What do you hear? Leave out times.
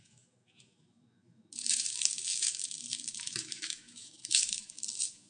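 Crisp fried potato spiral being pulled apart by hand, crackling and crunching.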